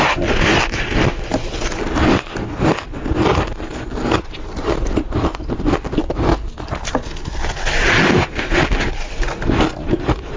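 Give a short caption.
Close-up biting and chewing of packed freezer frost: dense, squeaky crunching and crackling, with fingers scraping frost off the floor of a chest freezer.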